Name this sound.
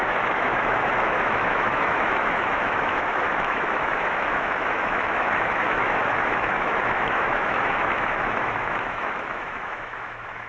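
audience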